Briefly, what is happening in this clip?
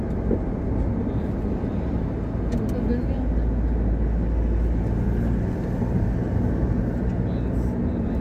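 Steady low road and engine noise of a moving car, heard from inside the cabin.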